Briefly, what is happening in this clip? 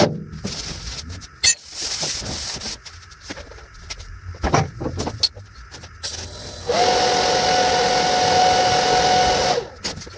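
Hammer-and-dolly planishing of a welded steel car-roof seam: sharp metallic hammer blows in irregular bursts.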